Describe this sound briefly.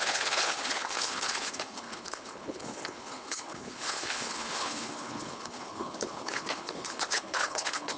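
A shovel scraping and crunching in dry sandy soil and in a wet sand-and-cement mix in a plastic tub: a long run of irregular scrapes and gritty knocks.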